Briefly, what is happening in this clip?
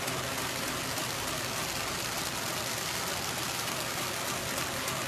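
Paper bag making machine running: a steady, even hiss-like mechanical noise with a low hum underneath.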